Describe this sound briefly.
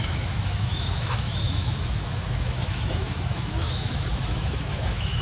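Forest ambience: a steady high insect drone with several short, rising bird chirps and a few brief whistled notes, over a steady low rumble.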